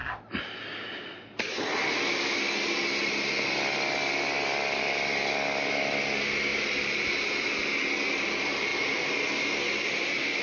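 A pressure washer is switched on about a second in, and its pump runs steadily while the water jet sprays against the vehicle. Before it starts there are a few short handling knocks and rustles.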